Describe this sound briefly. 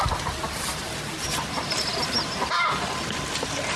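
Chicken clucking.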